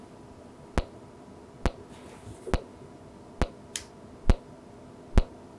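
A test signal of short, sharp clicks, evenly spaced a little under a second apart, playing through a Rapco mic-level audio transformer that is fed a line-level signal, more than it is built for.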